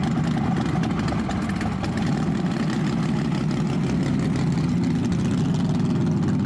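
Formula Offroad buggy's engine running loudly and steadily at low revs as the car drives slowly over dirt.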